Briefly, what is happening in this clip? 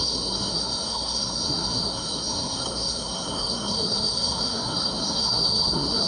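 A steady chorus of summer-night grass insects, a continuous high-pitched trilling with no breaks.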